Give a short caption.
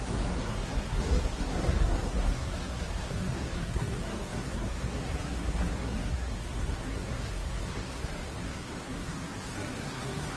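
Thunderstorm sounds.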